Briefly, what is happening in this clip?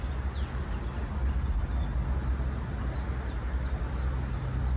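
Birds chirping, with many short high calls scattered throughout, over a steady outdoor hiss and a low rumble.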